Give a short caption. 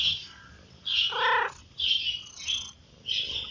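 Small birds chirping over and over in quick, high notes.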